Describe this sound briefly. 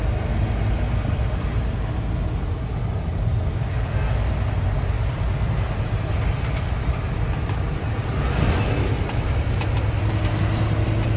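Truck engine and road noise heard inside the cab while driving, a steady low drone.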